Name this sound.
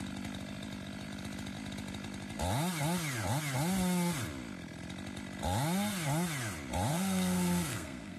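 chainsaw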